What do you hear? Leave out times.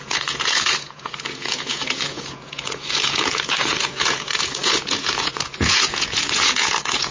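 The plastic wrapper of a Panini Contenders Draft Picks football card pack being torn open by hand: irregular crinkling and ripping, loudest in a few sharp tears.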